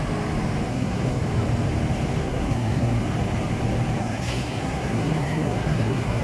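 Steady roar of water falling from the Rain Vortex, a huge indoor waterfall pouring into its pool, with a low rumble beneath and a brief hiss about four and a half seconds in.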